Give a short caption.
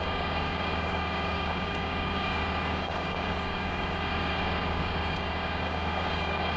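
A steady droning hum of several held tones over a low drone and light hiss.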